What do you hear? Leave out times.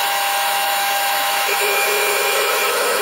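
Metal lathe running and taking a turning cut on a metal spindle blank, a steady machine whirr with a few steady tones.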